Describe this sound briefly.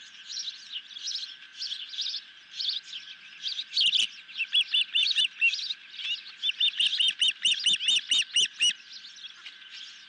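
Ospreys calling at the nest: repeated runs of shrill, rapid chirps, some runs fast and even.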